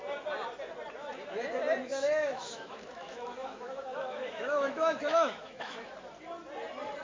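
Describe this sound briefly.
Several voices talking over one another in a large room, background chatter with no single clear speaker.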